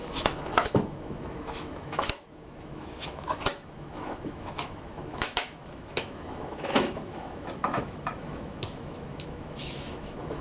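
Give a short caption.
Tarot cards being handled and laid down on a cloth-covered table: a scatter of light taps, clicks and card slaps.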